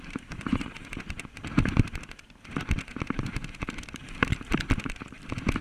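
Mountain bike descending a rough dirt trail at speed, the bike rattling and knocking sharply over roots and bumps, heard from a camera riding on the bike or rider.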